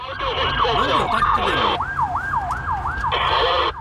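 Emergency vehicle sirens in city traffic. A fast yelping siren sweeps up and down about four times a second, and another, lower siren overlaps it for the first two seconds, over a steady rumble of traffic.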